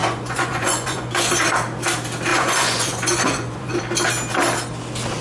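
Breakfast dishes and cutlery being set down and handled on a table: irregular clinks and knocks of plates, a cup and a spoon, over a steady low hum.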